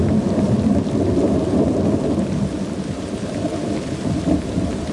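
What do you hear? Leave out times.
Thunderstorm: rain hiss fading in.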